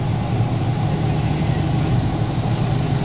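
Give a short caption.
Engines of a Thames water-taxi boat running steadily under way, a continuous low drone heard from on board.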